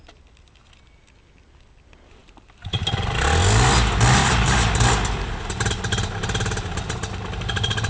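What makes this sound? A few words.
paramotor engine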